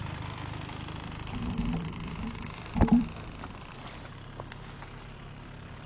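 Small outboard motor idling with a steady low hum that weakens after about four seconds, and a single knock about three seconds in.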